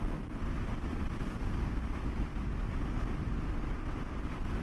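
Yamaha Ténéré 700's parallel-twin engine running at a steady cruising speed on a dirt road, blended with a steady rush of wind.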